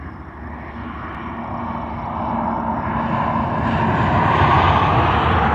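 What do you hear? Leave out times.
A Union Pacific coal train's diesel locomotives running, with a steady low hum under a broad roar.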